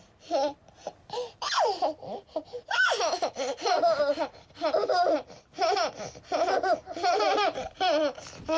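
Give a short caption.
Young children laughing and babbling together, a baby's laughter among it, in a string of short giggles.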